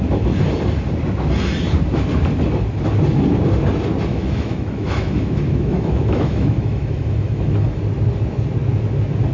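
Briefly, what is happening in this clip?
Interior running noise of a JR 415-series electric multiple unit at speed: a steady rumble of wheels on rail, with scattered clicks from rail joints.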